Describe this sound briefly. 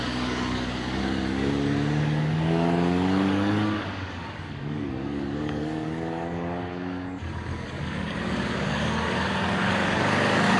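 Several classic cars, among them an Alfa Romeo Giulietta Sprint and a Porsche 356 cabriolet, drive past one after another, their engines accelerating away from a bend.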